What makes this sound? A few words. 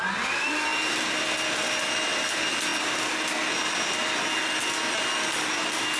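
vacuum cleaner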